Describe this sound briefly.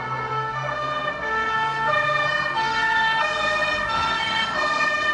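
A German fire truck's two-tone siren (Martinshorn) alternates steadily between two pitches.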